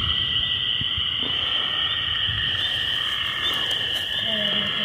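Steady, unbroken high-pitched chorus of night insects.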